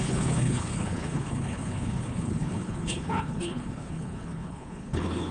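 Road traffic noise: vehicles running past with a steady rumble, and faint voices of people at the roadside. Near the end the background changes to a steadier low engine hum.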